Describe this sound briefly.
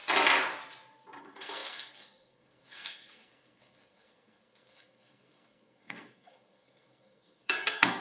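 A metal spoon and knife clinking and scraping against a ceramic plate, foil pie tin and metal tray as a baked pot pie is turned out of its tin and its crust is cut. Light scattered clicks.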